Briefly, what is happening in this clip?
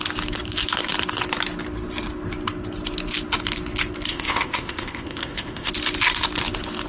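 A trading card booster pack being opened and its cards handled: a dense run of light clicks and snaps as cards are shuffled and flicked, with the pack wrapper crinkling loudly a few times.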